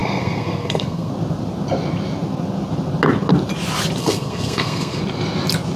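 Glass beer mug set down on a granite counter: two sharp knocks close together about three seconds in, over quiet room tone.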